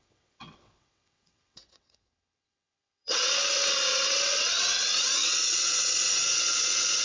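A small power tool's motor runs for about four seconds, starting and stopping abruptly, its pitch rising partway through and then holding steady.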